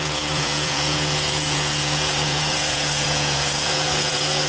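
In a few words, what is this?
string trimmer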